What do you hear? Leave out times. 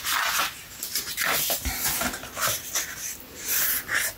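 Paper pages of a Little Golden Book picture book being handled and turned.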